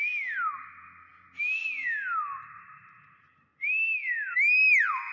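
Hill myna giving four loud whistles, each rising briefly and then sliding down in pitch, the last two close together near the end.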